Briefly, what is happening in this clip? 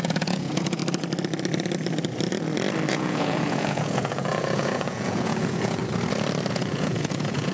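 Racing kart engines running at high revs as karts pass, their pitch rising and falling with the throttle and with each kart going by.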